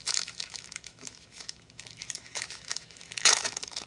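Crinkling and tearing of a 1992 Pro Set football trading-card pack's wrapper as it is ripped open by hand. The crackles are irregular, with the loudest burst about three and a half seconds in.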